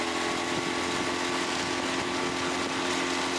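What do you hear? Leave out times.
Small outboard motor on an inflatable boat running steadily under way.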